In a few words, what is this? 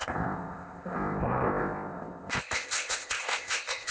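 power hammer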